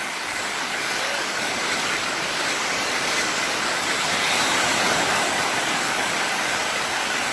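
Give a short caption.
Gentle surf.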